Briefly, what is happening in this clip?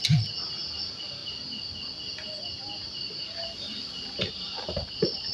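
Crickets chirping steadily in a fine, fast pulse that keeps on without a break. A few short louder sounds break in over it.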